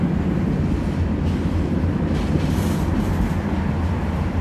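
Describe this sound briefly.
Steady low rumble of a tram in motion, heard from inside the car, with a few brief higher hisses along the way.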